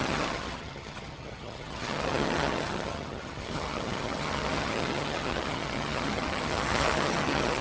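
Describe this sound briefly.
Small waves breaking and washing up a sandy lagoon beach.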